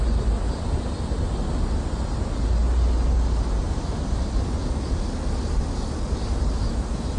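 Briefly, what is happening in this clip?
Steady rush of a flowing stream with low wind rumble on the microphone.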